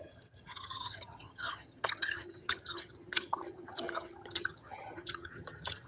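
Crisp-fried potato smiley crunching: a quick, irregular run of short crackles starting about half a second in, as the crisp outer crust gives way.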